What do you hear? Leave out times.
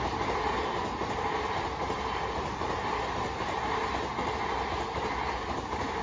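Odakyu Line electric commuter train passing close by over a level crossing. Its wheels run loudly over the rails, and the crossing's warning bell rings steadily underneath.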